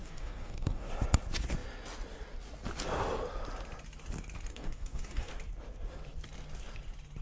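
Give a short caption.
Mountain bike ridden over a dirt forest trail.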